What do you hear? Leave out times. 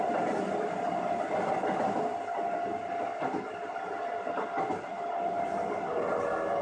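Keikyu 600 series electric train running, with its drive's mechanical tones and irregular clicks of the wheels over rail joints.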